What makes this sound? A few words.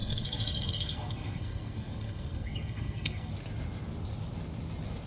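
shotgun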